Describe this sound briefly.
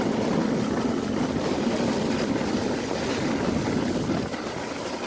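A toboggan sliding fast down a packed-snow run, its base scraping and rumbling steadily over the snow.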